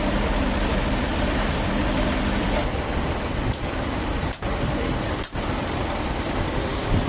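Engine running steadily: a loud, continuous noise with a low hum, dipping out briefly twice a little past the middle.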